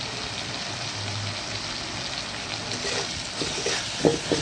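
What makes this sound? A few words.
frying food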